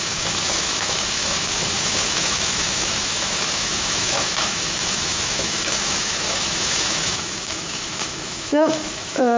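Chopped onion and green chilies sizzling in hot oil in an aluminium pressure cooker, stirred with a spatula. The frying hiss is steady and high, with a sharp click about four and a half seconds in, and it eases a little near the end.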